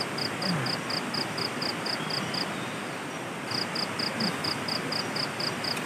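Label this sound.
insect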